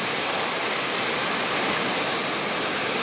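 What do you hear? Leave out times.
Ocean surf breaking and washing ashore in a steady rush of noise.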